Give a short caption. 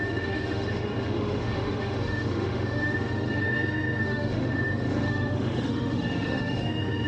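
Union Pacific diesel locomotives running as they approach, a low engine hum building and growing louder.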